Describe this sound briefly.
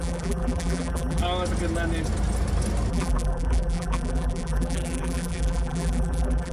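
Cessna 172's piston engine and propeller at low power, a steady drone heard inside the cabin while the plane slows and taxis off the runway. Faint voices come through briefly a few times.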